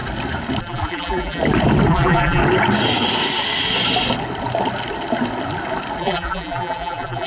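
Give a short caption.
Scuba diver breathing through a regulator underwater: four loud bursts of exhaled bubbles, and shorter hisses of inhalation through the regulator between them.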